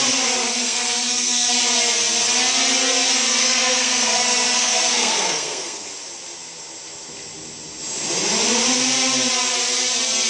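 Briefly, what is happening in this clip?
S500 quadcopter's electric motors and propellers spinning up to a steady, slightly wavering whine.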